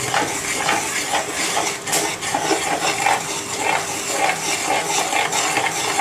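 Cake batter being beaten by hand in a plastic bowl: quick, uneven mixing strokes, a few a second, with soft scraping against the bowl.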